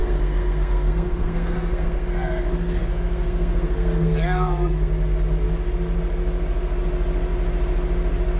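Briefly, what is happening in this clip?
The engine of an old military extendable-boom forklift running steadily at idle, heard from inside its cab.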